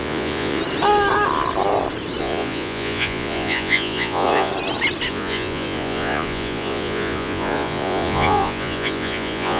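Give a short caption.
A flock of shorebirds calling: many short, scattered calls, some rising or falling, over a steady background hiss.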